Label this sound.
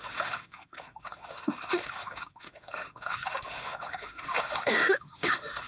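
water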